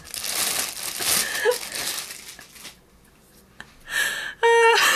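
Thin clear plastic wrapping crinkling and tearing as it is pulled off a spatula, then a pause. Near the end, a woman gives a brief pitched vocal exclamation, the loudest sound here.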